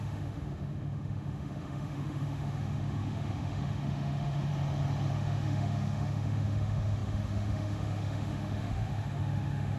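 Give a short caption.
Komatsu PC350LC-8MO track excavator's diesel engine running steadily under hydraulic load as the boom, arm and bucket are worked.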